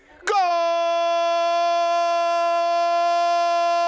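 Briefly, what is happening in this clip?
A football commentator's drawn-out "gol" shout celebrating a goal, held on one high note.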